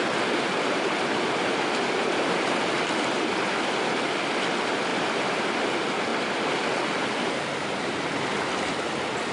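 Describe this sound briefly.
Shallow stream running over rocks and small riffles, a steady rush of water, with a few light knocks here and there.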